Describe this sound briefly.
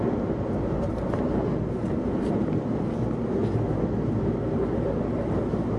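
Osaka Metro 66 series subway train running: a steady rumble of wheels on rail.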